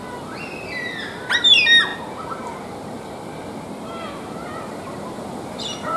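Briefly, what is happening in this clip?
Carnaby's black cockatoos calling at a nest hollow.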